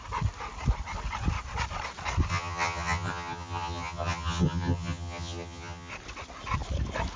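Dogue de Bordeaux dogs panting close up, with irregular low thumps and small clicks as they press their faces against the phone.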